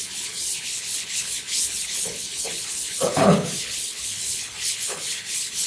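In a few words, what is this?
chalkboard eraser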